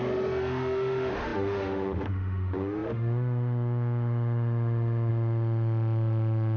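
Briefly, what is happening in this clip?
Volkswagen Polo TSI with an aftermarket exhaust and stage 2 remap driving on the road.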